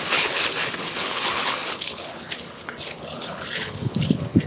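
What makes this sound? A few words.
water spray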